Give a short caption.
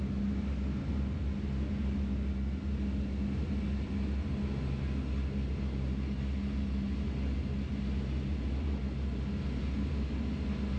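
A Manly ferry's diesel engines running steadily under way: a constant low drone with a steady hum, mixed with the rush of water from the ferry's wake.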